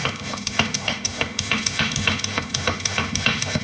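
Handheld vegetable peeler shaving thin ribbons off a carrot held against a wooden cutting board: short, quick scraping strokes, about four a second.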